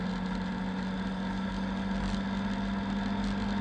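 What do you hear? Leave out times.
Lada 2109 race car's four-cylinder engine heard from inside the cabin under hard driving.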